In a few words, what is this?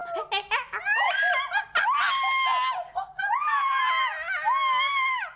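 child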